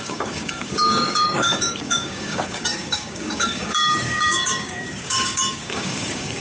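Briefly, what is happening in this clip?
Cow bell clinking irregularly.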